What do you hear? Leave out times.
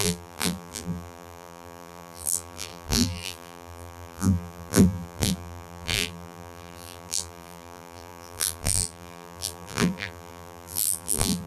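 Small plastic Lego-compatible bricks being handled and snapped together by hand.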